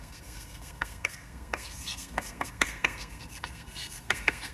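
Chalk writing on a chalkboard: a dozen or so short, sharp chalk ticks and scrapes at uneven intervals as letters are written by hand.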